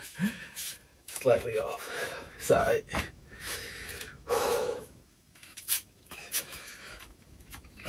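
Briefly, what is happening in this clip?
A man breathing hard between sets of push-ups.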